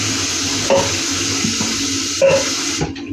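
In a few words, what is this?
water tap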